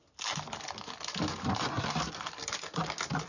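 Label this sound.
card pack wrapper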